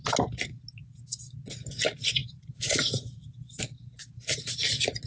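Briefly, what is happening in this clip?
Clear plastic sticker sleeves and paper sticker sheets crinkling and rustling as they are handled, in short, irregular crackles.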